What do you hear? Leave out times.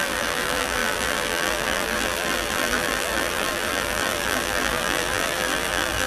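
Large truck engine idling steadily.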